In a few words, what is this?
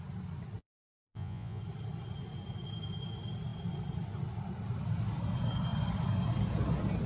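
traffic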